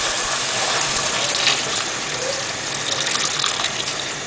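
Water pouring steadily from a kettle into a cast-iron casserole pot, a gushing stream that grows gradually quieter as the pot fills.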